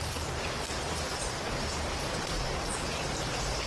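Shallow river running over stones, a steady rushing hiss, with a single sharp click about two and a half seconds in.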